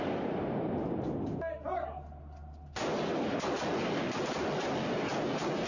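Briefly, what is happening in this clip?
Several Marine rifles firing rapidly and overlapping on a concrete-walled range, echoing.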